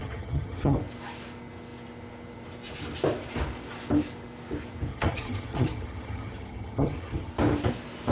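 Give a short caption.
Waxing iron pushed slowly along a snowboard base, melting hot wax in.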